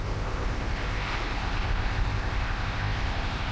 all the mornings of the ... - feb 6 2013 wed